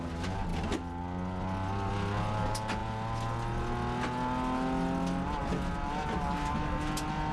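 Rally car engine heard from inside the cabin, pulling hard and rising in pitch through the gears, with a gear change about half a second in and another about five seconds in. Sharp knocks from gravel striking the car come through now and then.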